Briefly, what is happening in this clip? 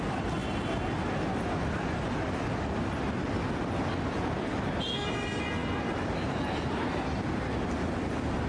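Steady, loud city traffic noise.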